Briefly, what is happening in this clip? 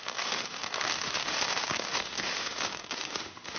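Snack wrappers crinkling and tearing in gloved hands.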